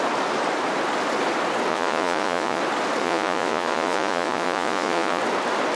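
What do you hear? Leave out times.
River water rushing over rocks in rapids: a steady, even rush with no breaks.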